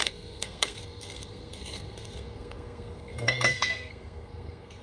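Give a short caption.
Light metallic clinks and taps of a steel pipe and a thin welding filler rod being handled at a pipe joint during TIG welding.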